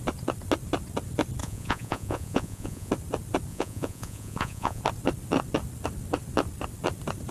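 Close-miked crunching as chalk-like white chunks are bitten and chewed: quick, irregular sharp crunches, several a second, over a low steady hum.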